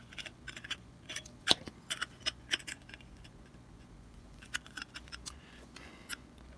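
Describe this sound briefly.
Small metal parts and hand tools of a vintage speedometer being handled on a workbench: light clicks, clinks and scrapes in scattered clusters with pauses between, over a faint steady hum.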